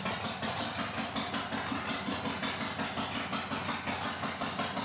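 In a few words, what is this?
motorcycle engine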